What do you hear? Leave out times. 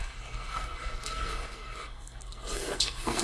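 Mukbang eating sounds: noodles slurped, with wet mouth noises and light clicks of chopsticks and spoons against bowls.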